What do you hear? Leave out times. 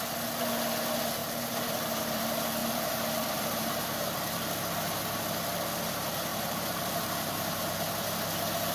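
Tractor's diesel engine running steadily at a constant speed.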